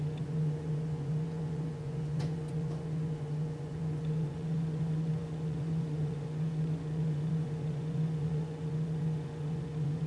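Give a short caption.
Steady machine hum with a low tone and a fainter higher tone over a light hiss, unchanging throughout.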